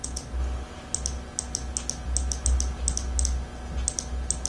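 Computer mouse button clicking repeatedly and irregularly, about two or three clicks a second, each a quick pair of light ticks, over a low steady hum.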